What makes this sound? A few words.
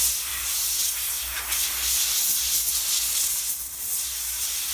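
air blow gun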